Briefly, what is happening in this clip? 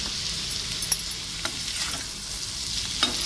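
Cut amla (Indian gooseberry) pieces sizzling steadily in hot oil in a kadai. A perforated metal skimmer spoon stirs them, with sharp clicks and scrapes against the pan at irregular moments.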